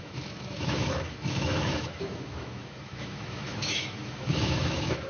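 Industrial lockstitch sewing machine stitching in several short bursts, stopping and starting as binding is fed through a double-fold binder folder around a curve.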